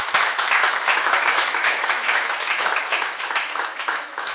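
Audience applauding, many hands clapping together, loud at first and slowly fading toward the end.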